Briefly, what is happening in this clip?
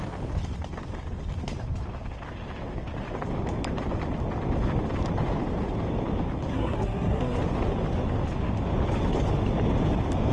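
Wind rushing over a helmet-mounted camera's microphone and bicycle tyres rolling over a dirt trail on a fast downhill mountain-bike descent. Frequent sharp clacks and rattles come from the bike over bumps.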